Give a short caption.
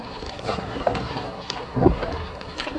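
Kayak paddling on calm water: the paddle blades dip and pull.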